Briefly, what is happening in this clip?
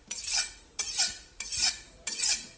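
A chef's knife being sharpened.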